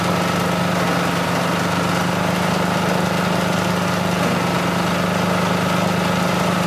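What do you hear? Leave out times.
Small engine on a coconut-frond shredder running steadily at constant speed while palm fronds are fed into the shredder's hopper.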